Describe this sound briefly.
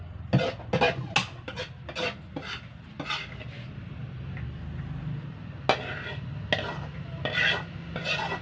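A metal utensil scraping and knocking against a steel frying pan as cooked sardines are emptied onto a plate.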